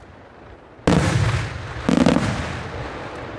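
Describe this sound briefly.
Aerial firework shells bursting in a display.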